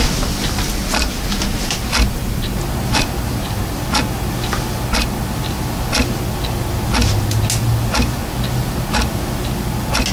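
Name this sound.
clock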